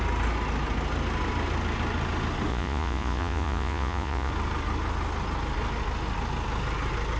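IMT P560 4x4 tractor's diesel engine running steadily as the tractor is driven and turned at low speed.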